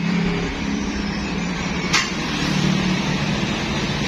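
Road traffic, with small motor scooter engines running past on the street. A single sharp click about two seconds in.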